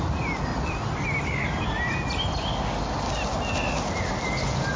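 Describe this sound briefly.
Zwartbles sheep bleating several times at intervals.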